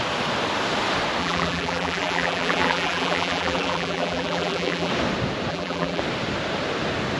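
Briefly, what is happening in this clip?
Ocean surf breaking on a sandy beach.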